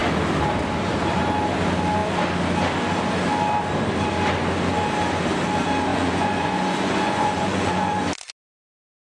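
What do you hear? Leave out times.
Heavy diesel earthmoving machinery, a wheel loader and an excavator, running steadily in a rock tunnel while clearing blasted rock.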